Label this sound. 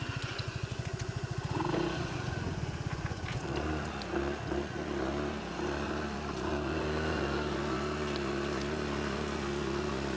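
scooter engine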